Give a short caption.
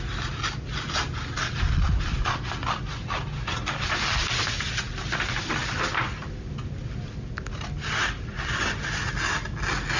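Scissors cutting through brown pattern paper: a run of crisp snips and scrapes, with the paper sheet rustling as it is lifted and turned.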